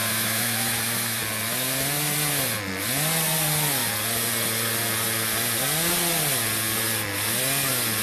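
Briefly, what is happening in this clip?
Chainsaw ripping lengthwise along a log in a rip-cutting jig to cut a 3-inch plank. Its engine note dips and recovers several times as it cuts.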